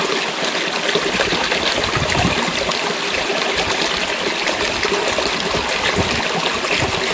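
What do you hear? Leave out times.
Steady rush of a flowing stream.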